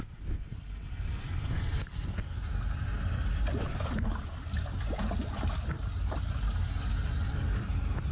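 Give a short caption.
Wind rumble and jacket fabric brushing and rubbing over a chest-mounted camera's microphone, with scattered small knocks.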